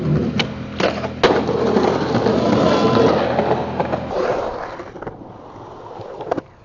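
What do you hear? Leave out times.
Skateboard wheels rolling on concrete, broken by sharp clacks as the board pops, strikes coping and rails, and lands. The rolling and clacks are loudest in the first two-thirds.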